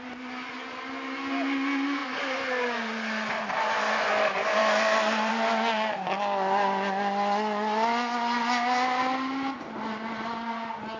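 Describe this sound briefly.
Rally car engines at high revs, the pitch climbing and dropping through gear changes in three cut-together passes.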